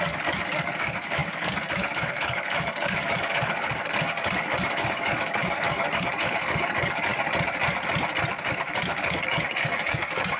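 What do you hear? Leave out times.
Single-cylinder S1115 horizontal diesel engine running steadily, a rapid, even knocking beat with mechanical clatter.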